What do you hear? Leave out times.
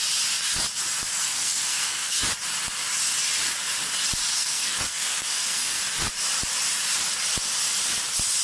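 Fiber laser cutting machine cutting 1 mm stainless steel sheet.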